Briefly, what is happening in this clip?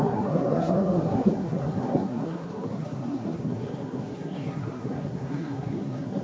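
Rumbling, rustling noise of something rubbing right over the microphone.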